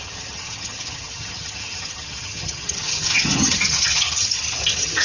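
Coated chicken piece frying in hot oil in a pan: a steady sizzle full of small crackles, growing louder about three seconds in, with a dull low bump around then.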